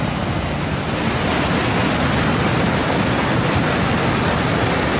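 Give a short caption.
Muddy floodwater rushing and cascading over a washed-out road edge, a steady, dense rush of water.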